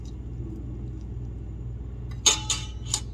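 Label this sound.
dishes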